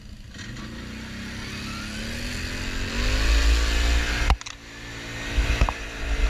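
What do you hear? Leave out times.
Quad bike (ATV) engine running as it rides, its pitch rising and falling with the throttle, with wind buffeting the microphone.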